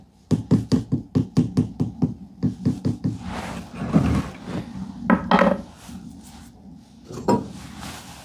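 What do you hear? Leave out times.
Wet clay being beaten with a flat wooden paddle.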